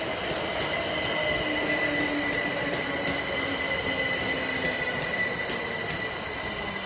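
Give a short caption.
Class 377 Electrostar electric multiple unit arriving and braking alongside the platform.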